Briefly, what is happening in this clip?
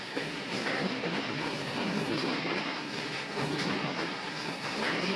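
Planet G Creaser Gold programmable creasing machine running as printed card sheets are fed through and creased.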